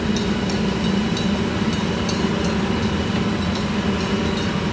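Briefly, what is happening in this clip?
Tracked hydraulic excavator travelling on its steel tracks: a steady diesel engine drone with light, irregular clanks from the track links.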